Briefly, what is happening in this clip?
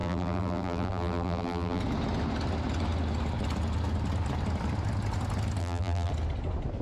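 V-twin motorcycle engines running steadily as the bikes ride slowly down a street.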